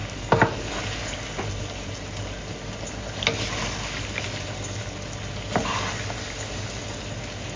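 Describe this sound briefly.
Tube pasta in a cream sauce sizzling in a wide pan as it is stirred with a wooden spatula and a spoon, with a few short knocks of the utensils against the pan.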